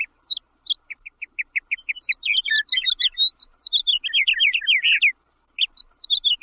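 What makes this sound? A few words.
birds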